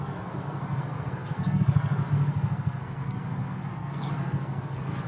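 A low steady hum that swells a little about one and a half seconds in, with faint short chirps and thin whistles of small garden birds above it.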